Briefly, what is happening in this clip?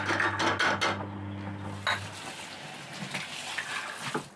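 Ceramic plates and a bowl clinking against each other and a wire dish rack as they are set down.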